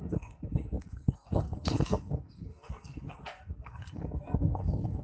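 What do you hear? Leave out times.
Irregular knocks and scrapes of broken masonry and debris being shifted by hand in a collapsed building's rubble.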